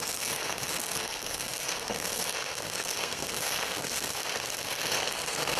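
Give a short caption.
Shielded metal arc (stick) welding with an E6010 cellulose-flux electrode running a bead on steel plate.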